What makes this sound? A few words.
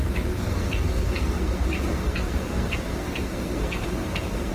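clock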